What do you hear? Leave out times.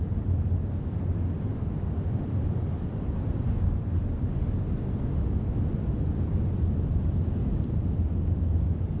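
Steady low rumble of wind buffeting the microphone, over the wash of surf breaking on the rocks.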